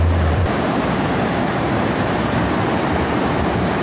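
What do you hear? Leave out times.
The Kishanganga (Neelum) River, a fast mountain river, rushing over rocks in white-water rapids: a steady, even rush of water.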